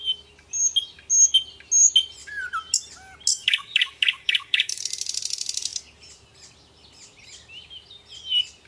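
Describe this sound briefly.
Common nightingale singing: four phrases with short pauses between, each a mix of varied whistles and chirps that builds into a fast, loud, rattling trill of repeated notes.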